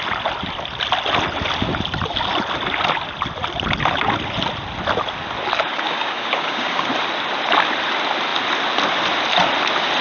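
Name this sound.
river water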